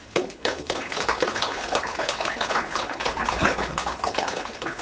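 A small audience applauding: a dense run of hand claps that starts about a third of a second in and dies away near the end.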